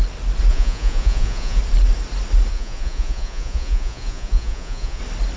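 Low, uneven rumble on a body-worn camera's microphone as it moves with the walking handler, with faint, evenly spaced insect chirps above it.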